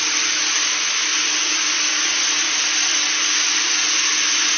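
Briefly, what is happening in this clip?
Model electric train running on the layout's track.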